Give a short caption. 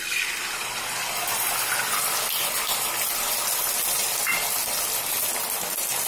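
Beaten egg hitting a hot oiled pan.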